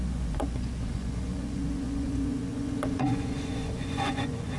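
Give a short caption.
A few small, sharp clicks over a faint steady hum.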